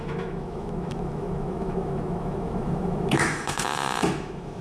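MAG (metal active gas) welder making a single spot weld on thin steel sheet: a sharp crack as the arc strikes about three seconds in, then under a second of dense arc crackle that cuts off. It is a trial spot with the wire feed turned down, and it comes out as a closed spot.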